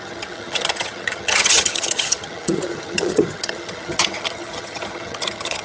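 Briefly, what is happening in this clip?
Thin paper and fabric rustling and crinkling as they are handled, in short scattered bursts.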